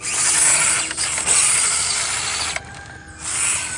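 SCX24 micro crawler's small electric motor and gear drivetrain whirring under throttle, its stock tires spinning without enough grip on a loose dirt climb. The whir breaks off briefly about a second in and again for about half a second near three seconds.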